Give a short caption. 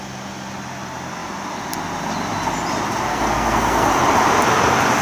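Geesink Norba rear-loader bin lorry's diesel engine running with a steady hum down the street.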